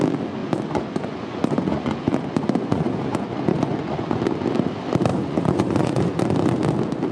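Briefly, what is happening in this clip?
Fireworks display barrage: many shells and crackling stars going off in quick succession, a dense continuous crackle studded with sharp pops.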